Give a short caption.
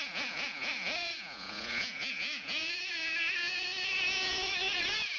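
Axial .28 two-stroke nitro glow engine of an HPI Savage X monster truck, revving up and down over and over as the truck is driven and jumped, its high pitch rising and falling with the throttle.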